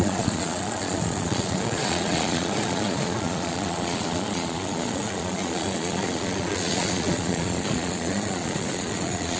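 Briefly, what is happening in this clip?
Truck-mounted concrete pump running under load as it pumps concrete fed from a ready-mix truck: a steady, heavy machinery noise with faint irregular knocks.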